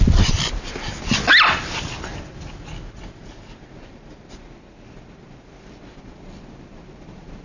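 Pomeranian giving one sharp, rising yip about one and a half seconds in, after a burst of rustling and rumble.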